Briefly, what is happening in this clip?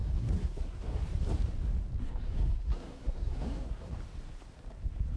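Wind buffeting the camera microphone as a snowboard rides fast through deep powder.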